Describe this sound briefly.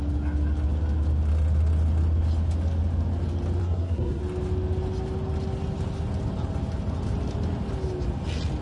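Inside a moving coach: the low, steady rumble of engine and road, with the engine note slowly rising and falling a few times as the coach changes speed.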